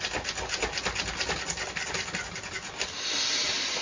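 Hacker RP75 transistor radio chassis being handled and turned on a cutting mat: a fast run of small clicks and rubs for about three seconds. About three seconds in, this gives way to a steady hiss lasting about a second.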